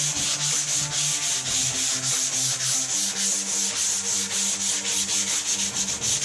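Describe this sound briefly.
Small electric sander with 150-grit paper running on the truck bed of a 2013 Honda Ridgeline, a steady high hiss with a fast even pulse, scuffing the surface before bed liner goes on.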